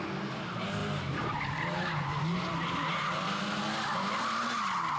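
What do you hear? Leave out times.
Lada saloon's four-cylinder engine revved hard, its pitch climbing and dropping again and again as it is driven through a tight tyre slalom, with the tyres squealing and skidding through the turns.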